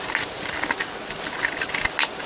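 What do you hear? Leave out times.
Irregular clicks and light taps of small metal parts as a tractor carburetor is taken apart by hand on a paper-towel-covered bench.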